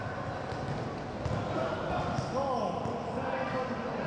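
Basketballs bouncing on a hard court in a large, echoing hall, over the steady chatter of many people.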